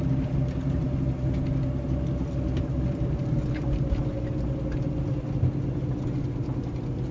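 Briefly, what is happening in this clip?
Old Jeep's engine running steadily at low speed, heard from inside the cab as it creeps along a muddy dirt trail.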